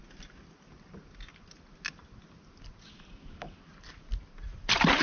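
A few faint clicks of handling, then a bass tossed back into the water lands with a loud splash about four and a half seconds in.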